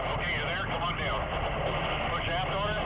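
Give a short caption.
S-64F Air Crane heavy-lift helicopter's twin turbines and rotor droning steadily, heard through the cockpit intercom, with indistinct radio chatter underneath.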